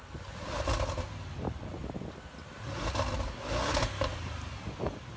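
2017 Audi S8 Plus's 4.0-litre twin-turbo V8 exhaust in normal mode, revved twice from idle, each rev rising and dropping back, with a few sharp cracks as the revs fall.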